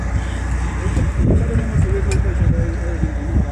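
A steady low rumble under the voices of several people talking.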